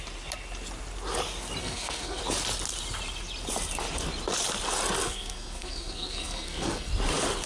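Brush and leaves rustling in irregular bursts, with a few sharp snaps of twigs.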